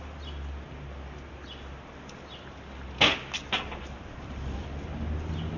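City street sounds: a steady low traffic rumble with small birds chirping now and then, and a sharp clack followed by a couple of lighter clicks about halfway through.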